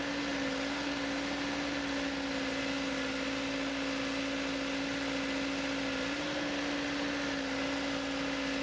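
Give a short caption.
Caterpillar backhoe loader's diesel engine running at a steady speed while its hydraulic arm digs and dumps, a constant hum that wavers slightly in pitch a few times as the load changes.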